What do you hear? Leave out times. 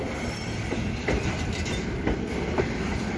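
Freight train wagons loaded with shipping containers rolling past close by: a steady rumble of steel wheels on rail, broken by many short clacks as the wheels cross rail joints.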